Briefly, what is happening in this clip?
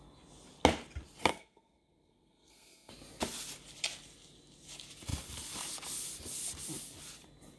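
Metal spoon clicking and scraping against a plastic food tub during eating, in scattered sharp taps and short scrapes.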